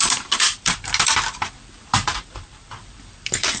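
Handling sounds of a scored sheet of tea-dyed paper and a paper-scoring board being moved about on a tabletop: a run of light clicks and rustles in the first second and a half, and one more about two seconds in.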